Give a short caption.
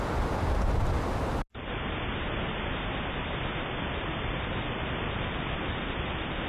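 Even, featureless background hiss from a thermal spotter's recording, with nothing else audible.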